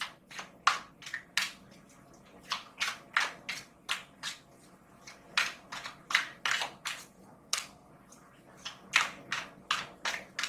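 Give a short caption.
Deck of tarot cards being shuffled by hand.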